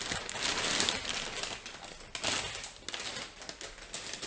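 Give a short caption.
Thin plastic shopping bag rustling and crinkling as hands rummage through it and pull a boxed item out, with a few dull knocks of boxes being handled.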